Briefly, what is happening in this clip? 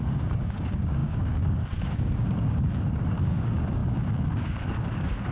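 Downhill mountain bike at race speed, heard from a helmet-mounted camera: heavy wind rumble on the microphone over the clatter and knocks of the tyres and bike hitting rocks and roots.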